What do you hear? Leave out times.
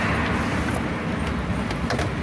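Retractable cargo cover in a VW Golf SportWagen's trunk being unhooked and rolling back into its housing.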